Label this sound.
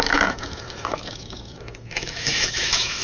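blister pack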